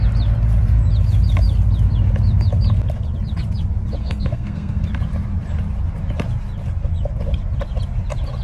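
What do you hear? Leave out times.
Chickens clucking while hands mix seasoning into pieces of pig head in a plastic bowl.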